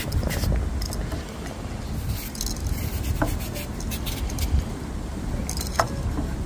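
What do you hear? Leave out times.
Kitchen knife peeling strips of skin off a cucumber.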